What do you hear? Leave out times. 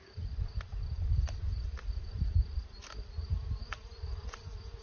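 Steady high chirring of insects.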